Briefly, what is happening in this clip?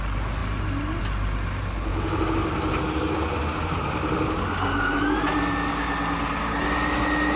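Tractor engine running and revving up and down, with a high whine that rises and wavers along with the revs.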